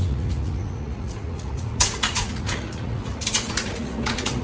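White curtain rods clacking and rattling as they are handled and worked apart: a couple of sharp clicks about two seconds in and a cluster more past three seconds. A steady low hum runs underneath.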